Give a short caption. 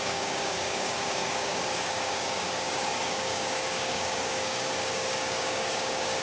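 Plastic recycling washing line machinery running: a loud, steady mechanical noise with a constant hum of several motor tones.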